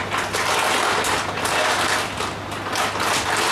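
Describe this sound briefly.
Foil blind-bag wrapper crinkling as it is squeezed and turned in the hands, with soft, irregular rustles while the figure inside is felt through it.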